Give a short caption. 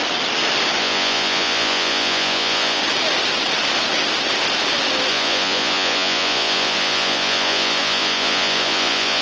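Mountain creek at peak spring snowmelt runoff, a steady rush of whitewater pouring over boulders.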